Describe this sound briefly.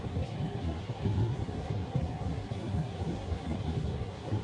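Steady low rumbling background noise.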